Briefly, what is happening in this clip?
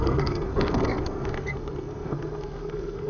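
Engine and road noise from on board a moving vehicle: a steady running drone with scattered knocks and bumps.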